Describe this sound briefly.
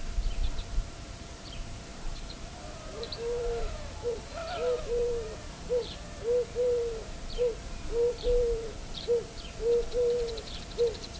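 A dove cooing.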